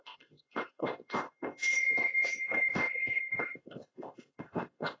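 Hands rhythmically tapping and patting along the legs in do-in self-massage percussion, about four quick slaps a second. About one and a half seconds in, a steady high ringing tone sounds for about two seconds over the tapping.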